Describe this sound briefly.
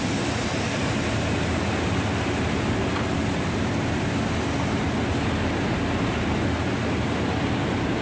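Belt press machinery running: a loud, steady mechanical noise with a low hum underneath and no distinct knocks or strokes.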